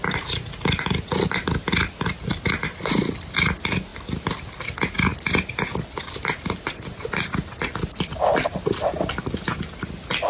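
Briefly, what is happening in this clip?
A cat chewing and biting a piece of cheese.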